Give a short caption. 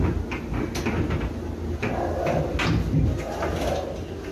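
Aluminum-framed glass-panel kitchen cabinet doors being opened and closed by hand: a string of light clicks and knocks from the doors and catches.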